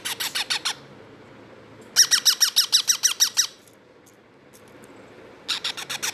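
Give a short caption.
Hand-fed parakeet chicks giving food-begging calls.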